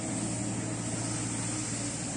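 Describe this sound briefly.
Steady street traffic noise with a low, constant engine hum from idling buses and passing vehicles.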